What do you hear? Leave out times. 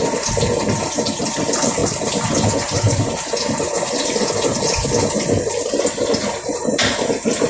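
Kitchen tap running into the sink.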